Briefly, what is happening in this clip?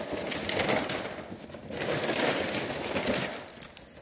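A USPS Priority Mail flat rate envelope being torn open and crumpled by hand: irregular bursts of tearing and crinkling paper.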